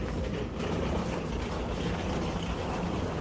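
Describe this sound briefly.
Wheeled carry-on suitcases rolling and rattling along a jet bridge floor, over a steady low rumble.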